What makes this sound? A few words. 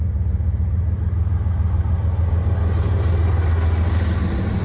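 freight train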